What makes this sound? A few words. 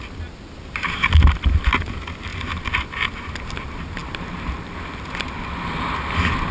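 snow sliding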